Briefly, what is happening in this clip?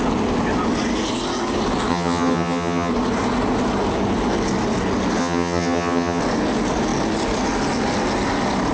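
A pack of NASCAR Cup Series stock cars passing the grandstand, their V8 engines running together in a loud, steady drone.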